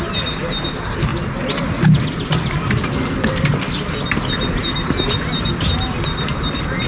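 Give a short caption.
Footsteps on a wooden jetty, hollow knocks of shoes on the planks, with birds chirping and trilling.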